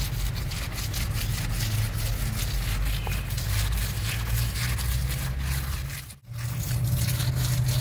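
A hand and small trowel scraping and pressing wet cement mortar against the inside of a cement planter mould: short gritty scratches and clicks over a steady low rumble. The sound cuts out for a moment about two-thirds of the way through.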